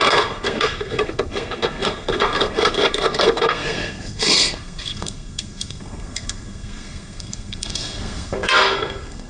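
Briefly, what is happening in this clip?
Steel bolts and small metal parts clinking and rattling as they are picked up and the bolts are started into their holes by hand.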